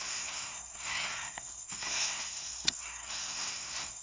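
Steady high-pitched trilling of insects, with faint rustling of dry hay being searched through and a single sharp click a little before the three-second mark.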